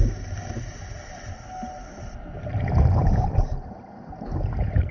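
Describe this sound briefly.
Scuba diver breathing through a demand regulator underwater, about five breaths. Each inhale is a short hiss, and each exhale is a longer burst of low, rumbling exhaust bubbles.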